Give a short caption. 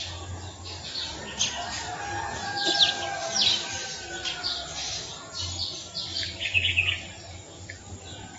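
Small birds chirping again and again.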